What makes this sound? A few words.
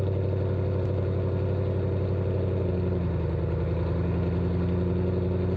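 car engine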